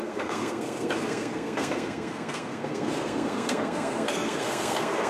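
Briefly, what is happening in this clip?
Loaded freight-train flatcars rolling past at a steady speed: a continuous steel-wheel rumble with clickety-clack over the rail joints.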